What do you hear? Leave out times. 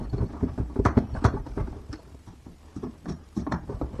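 Irregular knocks, clunks and scrapes as a drawer of an IKEA Alex drawer unit is handled and slid in and out of its white carcass during assembly.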